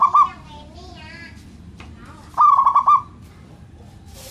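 Zebra dove (perkutut) cooing: two short phrases of rapid staccato coo notes, one right at the start and another about two and a half seconds in, each lasting about half a second.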